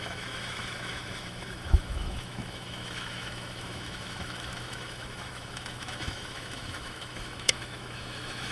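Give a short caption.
Handling of a baitcasting fishing reel on a drifting boat.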